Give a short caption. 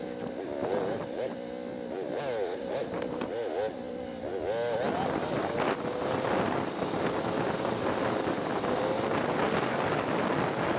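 Motorcycle engine running while riding, with wind rushing over the microphone.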